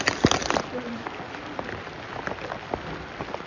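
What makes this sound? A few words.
rain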